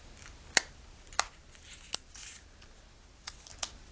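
Cardstock being handled and foam adhesive dots pressed onto its back by hand: about five small sharp clicks and soft paper rustles over a low steady hum.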